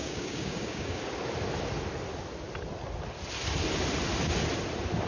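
Small lake waves washing onto a shore of flat stones, one wave breaking louder about three and a half seconds in, with wind buffeting the microphone.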